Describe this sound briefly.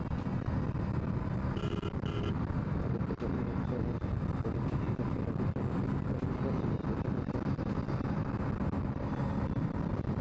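Hero Splendor Plus's single-cylinder four-stroke engine running hard at full throttle at highway speed, a steady drone with road noise.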